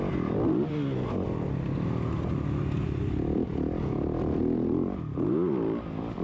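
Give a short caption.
Motocross bike engine heard from on board while riding a dirt track.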